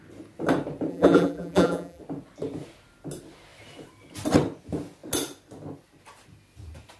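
Irregular knocks and clicks of a baby high chair's leg tubes and plastic fittings being handled and fitted together.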